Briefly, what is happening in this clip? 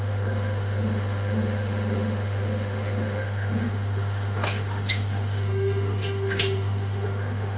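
Potter's wheel turning with a steady low hum while wet clay is worked by hand on it, squishing softly.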